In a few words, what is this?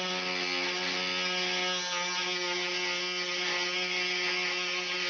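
air saw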